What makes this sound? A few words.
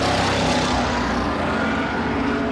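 engine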